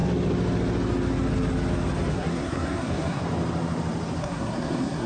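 Police helicopter flying overhead: a steady, loud rotor noise with a rapid even beat of the blades over a steady low engine hum.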